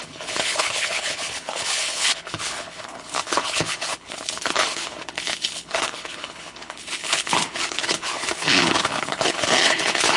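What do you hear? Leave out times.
Hands handling a large toy surprise egg: rubbing and crinkling against its shell and plastic wrap, with scattered small clicks and crackles as the shell is pressed until it cracks.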